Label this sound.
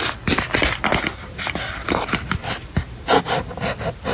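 cardboard box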